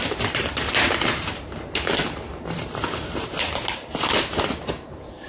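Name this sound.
plastic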